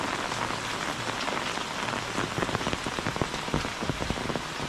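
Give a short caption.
Steady rain falling on clay roof tiles and a muddy village yard, with many sharp, close drop hits.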